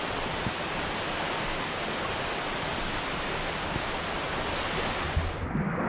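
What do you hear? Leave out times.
Waterfall and mountain stream rushing steadily, a continuous noise of falling and running water.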